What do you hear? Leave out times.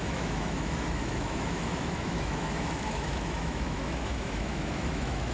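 A steady, unbroken din of several go-karts racing around an indoor track.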